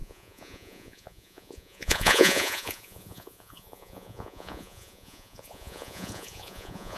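Shallow river water sloshing and splashing, with one louder splash about two seconds in.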